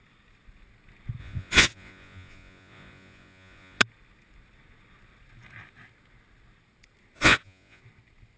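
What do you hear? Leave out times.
Mountain bike descending a dirt singletrack.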